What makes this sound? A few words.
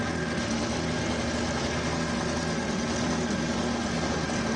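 motorcycle engine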